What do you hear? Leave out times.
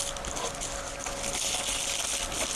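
Clear plastic packaging bag crinkling as it is handled and pulled open, in irregular rustles that come and go.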